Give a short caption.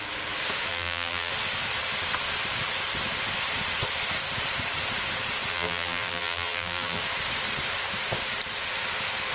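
Chicken pieces sizzling in hot oil in a wok, a steady hiss.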